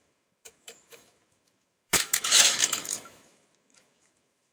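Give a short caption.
Small clams being cut open one by one against a curved cutting blade: faint shell clicks.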